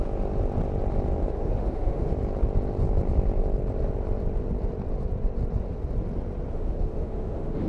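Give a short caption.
Suzuki V-Strom motorcycle engine at a steady cruise with wind rumble on the action camera.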